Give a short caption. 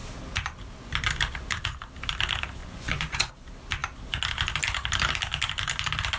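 Typing on an Anne Pro mechanical keyboard with lubed Cherry MX Red switches and 62 g custom springs.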